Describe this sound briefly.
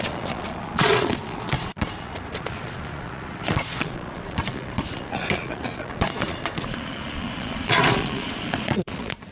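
A basketball bouncing on an outdoor hard court: irregular sharp bounces as it is dribbled, with a few louder single smacks.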